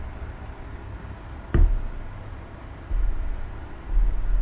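A single sharp click about one and a half seconds in as the parts of a transmission mainshaft and synchronizer are handled, then a low rumble that grows louder near the end.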